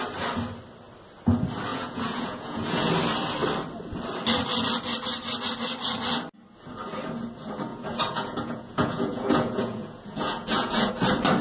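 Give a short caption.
A sponge and a toothbrush scrubbing rust spots off a painted metal bread box, in runs of quick back-and-forth strokes with short pauses between them.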